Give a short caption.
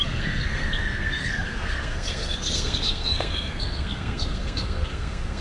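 Small birds chirping and calling.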